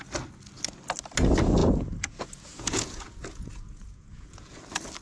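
Small RC crawler truck on RC4WD Attitude M/T tires clattering over rocky ground: a run of irregular sharp clicks and knocks from the tires and chassis hitting rock, with a louder low rumble about one and a half seconds in.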